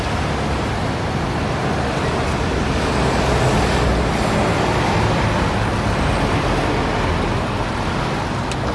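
Steady ambient noise with a low rumble underneath.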